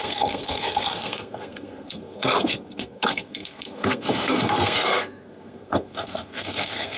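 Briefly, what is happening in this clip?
Wheel pizza cutter rolling through a crisp pan-fried quesadilla and pressing onto a plastic cutting board.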